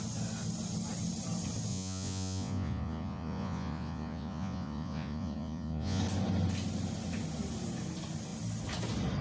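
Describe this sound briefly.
Cabin sound of a PAZ-320302-22 bus on the move: its ZMZ-52450A petrol V8 drones steadily, with road and body noise.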